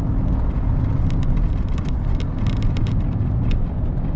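Heavy truck cruising on the open road, heard from inside the cab: a steady low engine and road rumble, with a few faint light ticks now and then.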